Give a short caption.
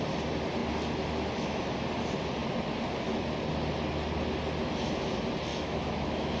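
Steady whirring hiss of a hovering camera drone's propellers and motors, with a faint low hum and no change in level.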